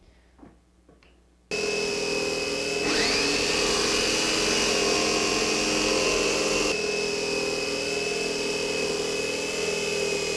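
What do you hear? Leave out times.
Corded jigsaw cutting an opening in a board.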